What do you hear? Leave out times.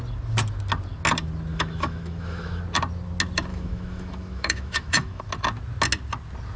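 A wrench working a bolt under a truck's hood: many short metallic clicks and clinks at an uneven pace, over a steady low hum.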